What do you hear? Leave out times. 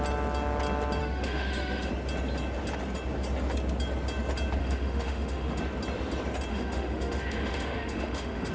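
Freight train sound on a Milwaukee Road HO scale model layout.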